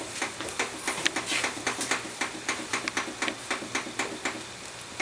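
Rapid, even clicking from an oven's touchpad temperature-down key being tapped over and over, about four clicks a second, as the bake setting steps down; the clicking stops near the end.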